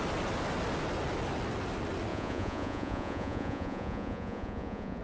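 Rocket Lab Electron rocket's nine Rutherford first-stage engines firing just after liftoff: a steady rushing noise that grows fainter and duller toward the end as the rocket climbs away.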